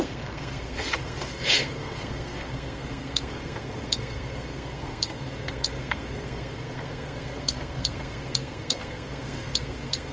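Key clicks from the slide-out hardware keyboard of an HTC Dream (T-Mobile G1) Android phone as an IP address is typed in: a dozen or so sharp taps at uneven intervals, over a low steady hum.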